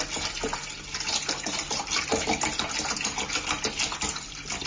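Water pouring in a steady stream from a plastic bottle into a stainless steel pot, splashing into the water already in it, with many small irregular splashes.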